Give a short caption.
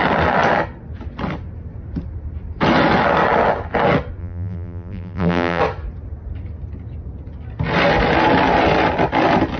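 Snow shovel scraping along a snow-covered walkway: four pushes with pauses between them, two long ones and two short ones.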